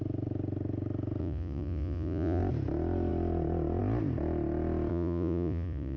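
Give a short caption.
Single-cylinder sport ATV engine under way on a sandy trail, revving up and down several times with the throttle as the quad rattles over rough ground.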